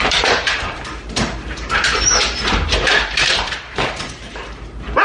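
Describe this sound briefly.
Two huskies jumping up at a door, their claws rapidly scratching and clattering against the door and its clear plastic scratch shield, with a couple of brief high whines.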